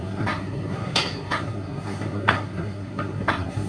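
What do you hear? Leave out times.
Indesit IDC8T3 8 kg condenser tumble dryer running: a steady motor and drum hum.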